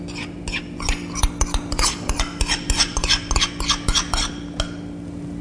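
Metal spoon scraping and clinking against a bowl in a quick, irregular run as thick condensed milk is scraped out into a blender jar, stopping about five seconds in.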